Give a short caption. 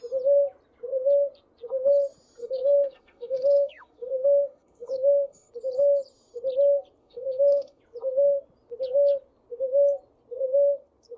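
Ruddy ground dove (Columbina talpacoti) singing.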